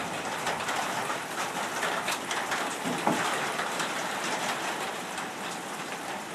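Steady rain falling, an even hiss with scattered sharper drips.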